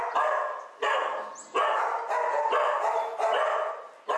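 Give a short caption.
Dogs barking in a shelter kennel.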